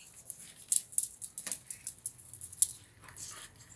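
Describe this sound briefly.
Miniature pinscher's short growls and barks, about seven of them spread out, between scratching and rustling as the dog digs at a blanket in a cardboard box. The dog is guarding a piece of stale bread and seems to be burying it there.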